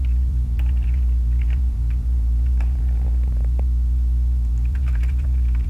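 Typing on a computer keyboard: a few scattered key clicks, over a steady low hum.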